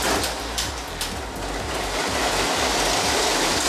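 Motorized Lego City trains running on plastic Lego track: a steady whirring rattle of motors and wheels, with a few sharp clicks in the first second or so.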